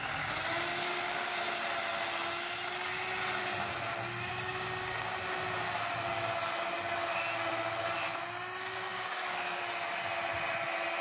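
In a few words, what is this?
power tool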